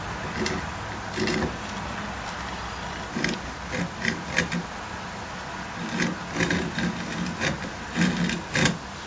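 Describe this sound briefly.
A steel scriber scratching layout lines into marking ink on a cast iron steam engine cylinder casting, in clusters of short, irregular scraping strokes. The scriber is pressed only hard enough to cut through the marker, not into the metal.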